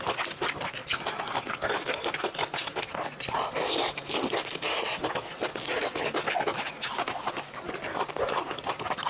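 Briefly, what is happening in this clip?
Close-miked chewing and wet mouth sounds of someone eating lobster meat, a steady run of small clicks, with a few louder bursts of the gloved hands handling the lobster shell along the way.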